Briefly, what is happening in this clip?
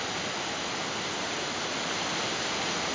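Waterfall and the rocky stream below it, a steady, unbroken rushing of falling and tumbling water.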